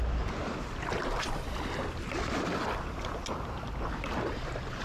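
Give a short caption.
Wind buffeting the microphone over shallow water lapping around a wading angler.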